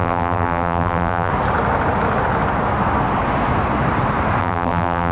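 Steady hum of distant road traffic, even throughout, with a faint high bird chip about four and a half seconds in.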